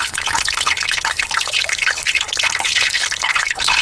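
Sugar syrup dripping and splashing as soaked badusha are lifted from the bowl on a perforated steel skimmer: a dense run of small wet ticks and drips.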